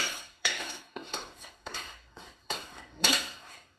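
Metal cutlery clinking and scraping against a ceramic bowl and plate in a quick, irregular series of taps as the creamy pecorino sauce is spooned over the pasta.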